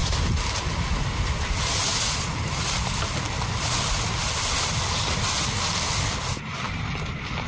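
Dry grass stalks rustling and crackling as they are handled, pulled and sorted by hand, over a low rumble.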